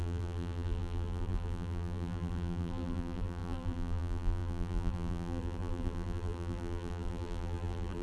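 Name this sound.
rumble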